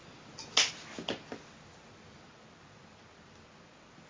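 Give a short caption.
Small metal fly-tying tools clicking.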